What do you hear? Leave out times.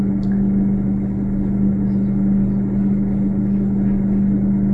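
Steady low hum of room noise, with a few faint light clicks scattered through it.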